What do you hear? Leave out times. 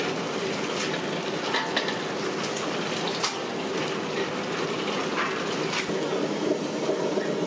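Busy cooking-area background: a steady wash of noise with a few scattered sharp clinks, like dishes or utensils.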